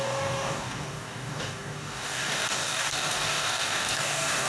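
Steady hum of a workshop machine's electric motor, with two light metallic clicks just under three seconds in as knife parts are handled in the fixture.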